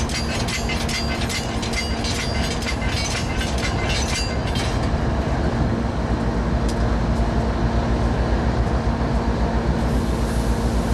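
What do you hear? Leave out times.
Diesel freight locomotives running at idle, a low steady rumble.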